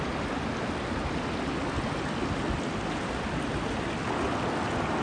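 Shallow creek water running steadily over riffles, slightly louder near the end.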